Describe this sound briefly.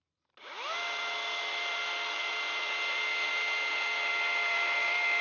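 Circular saw cutting through a wooden post.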